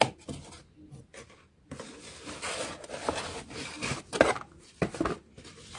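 Stiff cardstock being handled and slid into place, rustling and scraping, with a few light clicks and taps.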